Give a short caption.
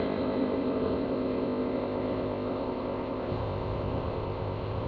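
Electric inflator pump running steadily as it inflates an inflatable dock, with a steady drone.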